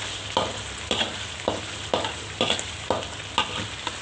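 Metal spatula scraping and knocking against a wok about twice a second, stirring thick chili paste that fries with a steady sizzle.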